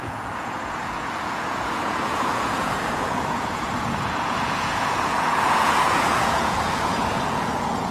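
A car driving past, its tyre and road noise swelling to a peak about six seconds in and then fading.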